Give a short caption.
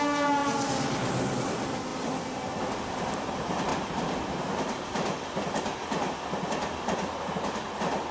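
WDM3D diesel locomotive's horn sounding two blasts as it approaches.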